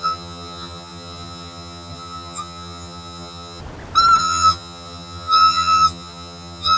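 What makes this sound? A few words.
bird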